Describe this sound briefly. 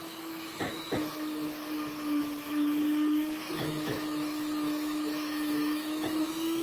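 Electric palm sander running steadily with a constant hum as its pad rubs over wood, with a few short knocks as the sander is moved and set against the piece.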